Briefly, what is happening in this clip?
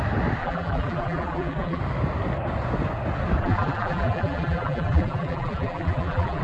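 Steady noise of heavy multi-lane highway traffic, with cars and tractor-trailers passing and their tyre and engine noise blended together.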